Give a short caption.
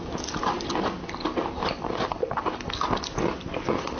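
Close-miked biting and chewing of soft, crumbly ice: a dense, continuous run of fine crunches and crackles. The sounds of two eaters are layered together.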